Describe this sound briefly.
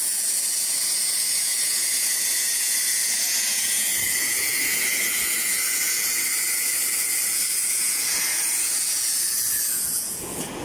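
Automatic-tool-change CNC router running its first tool.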